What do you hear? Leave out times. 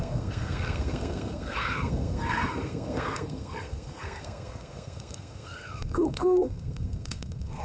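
Sound-designed thunderstorm ambience.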